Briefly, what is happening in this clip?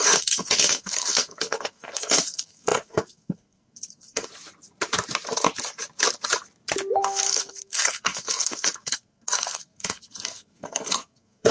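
Plastic wrap and foil card-pack wrappers crinkling and tearing in irregular bursts as a box of 2016 Donruss Optic baseball cards is opened and its packs pulled out.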